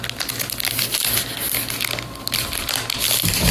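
Crinkly packaging around a makeup brush being handled and opened: a run of quick, sharp crackles, with a few dull knocks near the end.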